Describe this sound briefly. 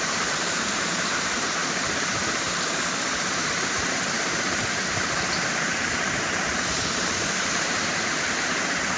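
Steady background hiss, like a fan or room noise.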